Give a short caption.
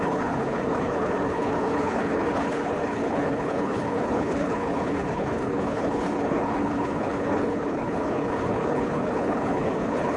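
Pilatus Railway electric rack railcars passing, with a steady drive whine over the running noise of the cogwheel on the rack.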